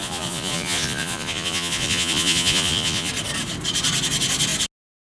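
Hand sanding of a steel axe head clamped in a vise: abrasive paper scrubbed in quick, even back-and-forth strokes over the metal around the eye, polishing off rust. The scrubbing stops abruptly about four and a half seconds in.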